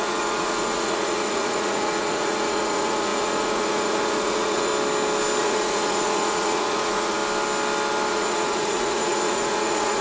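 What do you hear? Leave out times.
Pressure washer running with a rotary surface-cleaner attachment spraying a concrete floor.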